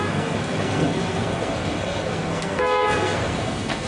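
A vehicle horn honking twice, two short toots about three seconds apart, over steady background noise.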